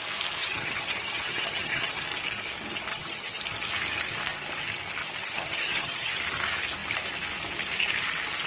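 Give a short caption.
Marinated chicken pieces deep-frying in hot oil: a steady, dense sizzle with constant fine crackling and a few sharper pops now and then.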